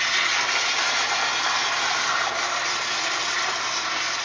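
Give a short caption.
Eljer Signature commercial toilet flushing.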